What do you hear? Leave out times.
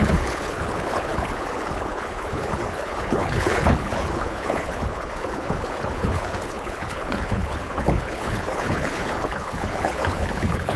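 Creek water rushing and splashing around a moving kayak, with irregular low thumps and wind buffeting the camera microphone.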